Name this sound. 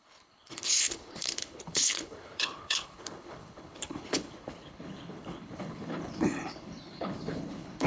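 power driver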